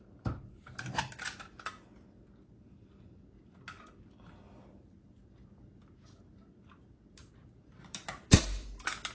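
A staple gun firing staples through a fleece blanket into an ottoman frame: a sharp snap about half a second in, a few lighter clicks just after, and the loudest snap near the end among a short run of clicks.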